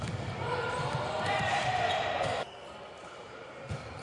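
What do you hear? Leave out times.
Volleyball rally in a large gym: the ball is struck and bounces on the hardwood floor in sharp knocks while players shout and call to each other, all echoing in the hall.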